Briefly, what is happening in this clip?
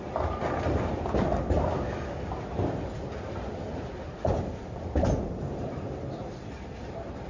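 Bowling balls rolling down the lanes with a steady low rumble, and the sharp crashes of pins being struck, a few of them.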